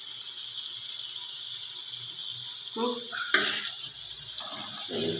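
Karela chicken sizzling steadily in a metal pot as it is stirred, with a metal utensil scraping in the masala and one sharp clink against the pot about halfway through.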